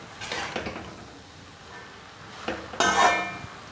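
A perforated steel skimmer spoon scraping and clanking against a metal kadai as stir-fried noodles are tossed and mixed, with a faint sizzle underneath. There is a short burst of scraping about half a second in, and a louder, ringing one about three seconds in.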